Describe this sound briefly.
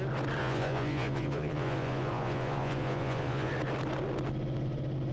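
Stock car engine running at steady high revs, heard from inside the cockpit, loud and distorted, with a constant deep drone.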